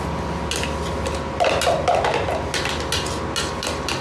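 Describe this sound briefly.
A stirring stick clicking against a plastic paint cup as acrylic paint is mixed. There are two single knocks first.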